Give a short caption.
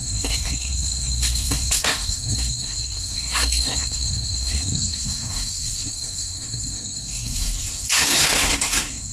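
Steady high-pitched insect drone, with scattered knocks, clatters and rustles from planks of leftover building timber being handled and stacked.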